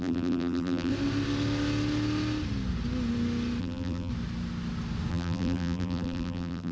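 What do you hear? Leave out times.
1965 Shelby GT350's 289 V8 driven hard on a race track, revving under load. Its pitch climbs, falls away sharply and climbs again, over and over.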